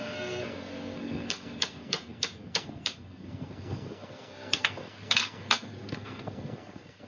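Sharp metal-on-metal knocks at a lathe's three-jaw chuck as a steel axle piece is set and seated in it: a quick run of about six knocks, then a few more later.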